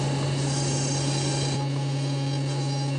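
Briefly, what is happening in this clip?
Wood lathe running with a steady low hum and a faint high whine, while sandpaper is held against a small spinning maple finial.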